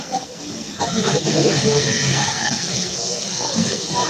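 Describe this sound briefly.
A person's voice, faint and low.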